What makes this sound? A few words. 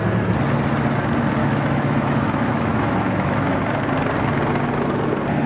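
tank engine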